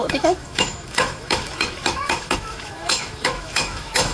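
Steel cleaver chopping red chilies on a thick round wooden chopping block: about a dozen sharp chops, two to three a second, starting about half a second in.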